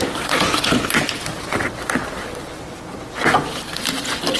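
A plastic brake fluid reservoir and its metal locking pin being pushed and worked by hand into place on the master cylinder grommets: scattered small clicks, scrapes and knocks, with one sharp click about three seconds in.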